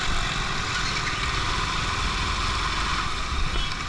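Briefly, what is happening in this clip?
Motorcycle engine running with steady wind and road noise while riding, picked up by an action camera on the moving bike.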